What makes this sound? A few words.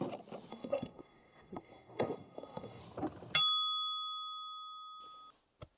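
handling noise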